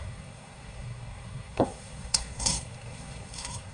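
Several light metallic clicks and knocks as the opened flight recorder's metal chassis is handled and turned over in the hands.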